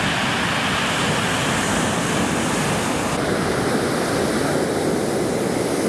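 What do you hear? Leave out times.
Ocean surf rushing steadily on the beach, with wind on the microphone.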